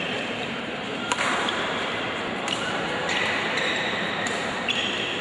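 Badminton rackets striking a shuttlecock in a singles rally: about four sharp hits, one to two seconds apart, over a steady murmur of crowd chatter echoing in a large hall.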